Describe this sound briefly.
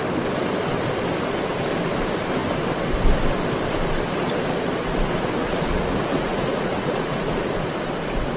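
Mountain stream rushing steadily over rocks and small rapids, with a few low thumps.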